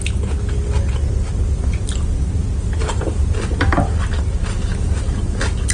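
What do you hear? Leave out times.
A person chewing and eating fried potatoes and vegetable salad, with soft mouth sounds and sharp clicks scattered through.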